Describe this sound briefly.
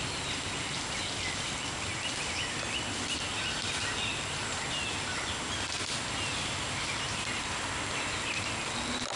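Woodland ambience.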